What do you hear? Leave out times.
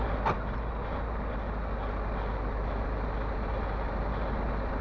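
Heavy diesel engine running steadily as a Komatsu PC300 excavator swings its upper body round on a low-loader trailer, with a few short knocks.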